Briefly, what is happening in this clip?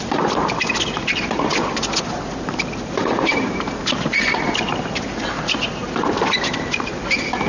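Tennis rally on a hard court.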